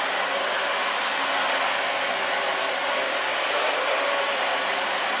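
Dyson DC40 Animal upright vacuum cleaner running steadily while it is pushed over a rug: a loud, even rushing noise with a faint high whine.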